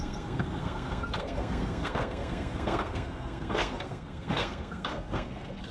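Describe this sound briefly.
Tram wheels crossing a tram-and-railway diamond crossing (tram square) slowly, a long run of sharp metallic knocks as each wheel drops across the gaps where the rails cut through each other, over a steady rumble.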